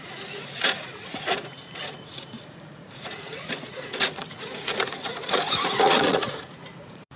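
Scale RC rock crawler with a 35-turn brushed motor working over rocks: a low electric motor and drivetrain whir under knocks and scrapes of tyres and chassis against the stones, with a dense clatter about five and a half seconds in. The sound cuts off abruptly near the end.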